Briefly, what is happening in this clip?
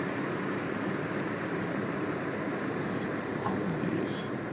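Steady road noise inside a moving car, tyres hissing on wet pavement.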